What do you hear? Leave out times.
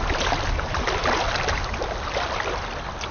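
Graphite pencil scratching on paper in a run of uneven drawing and shading strokes.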